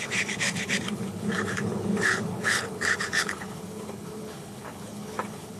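Scraping and rubbing as caked grass and grime are cleared by hand off the blades of a cylinder lawnmower, with several sharper scratchy strokes in the middle.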